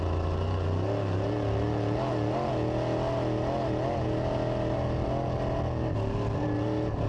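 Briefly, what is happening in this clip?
A dirt late model's GM 602 crate V8 running at speed on the clay oval, heard from inside the car. The engine note rises and falls several times as the car goes around the track.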